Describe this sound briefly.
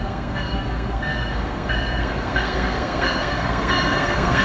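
Amtrak train hauled by a Siemens ACS-64 electric locomotive passing at speed.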